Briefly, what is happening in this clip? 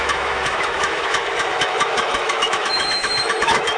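Tractor engine running steadily under load, heard from the cab, while it drives a Wirax 1.65 drum mower cutting grass on a test run after repair. A fast, even ticking runs over the engine sound.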